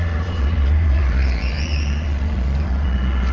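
A vehicle engine running steadily outdoors, a low rumble with faint steady higher tones over it.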